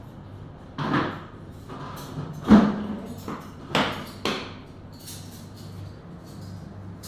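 A few separate knocks and thumps, the sharpest about two and a half seconds in, over a low steady hum.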